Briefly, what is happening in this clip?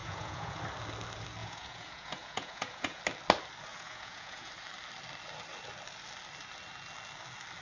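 Chopped cluster beans frying in oil in a pan with a steady, low sizzle.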